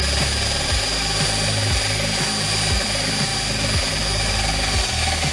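Electric drill running steadily with a high motor whine, spinning a meat grinder knife against wet sandpaper to sharpen it.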